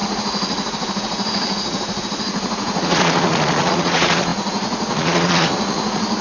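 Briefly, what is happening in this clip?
Multirotor drone's motors and Xoar beechwood propellers humming in flight, the pitch stepping up and down as the throttle changes, with repeated short rushes of noise.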